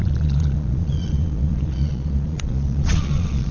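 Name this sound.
ambience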